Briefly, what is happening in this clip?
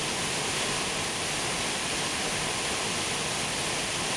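Waterfall plunging down a rock face into a pool: a steady, unbroken rush of falling water.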